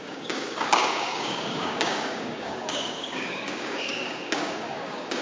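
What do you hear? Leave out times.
Squash doubles rally.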